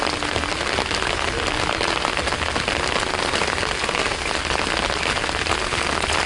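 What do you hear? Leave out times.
Steady rain falling on the flooded rice paddy's water.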